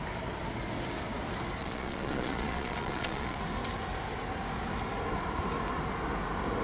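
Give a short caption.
Freight train cars rolling past, a steady rumble and rattle of wheels on rail with a few faint clicks.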